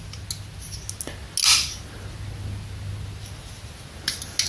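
Small metallic clicks from a Spyderco Paramilitary 2 folding knife being worked while its action is tuned, its stop pin screws just loosened to cure slight binding. There is one sharper click with a short ring about one and a half seconds in, and two faint clicks near the end.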